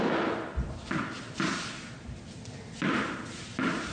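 Thrown tennis balls smacking into a wooden wall and a concrete floor: five sharp hits, the first and loudest echoing through the large room, the rest about a second in, half a second later, about three seconds in and just before the end.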